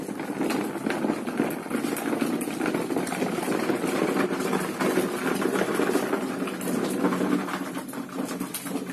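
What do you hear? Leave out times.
Plastic toy dump truck's wheels rolling over a hard dirt floor as it is pulled along on a string, a continuous clattering rattle thick with small clicks.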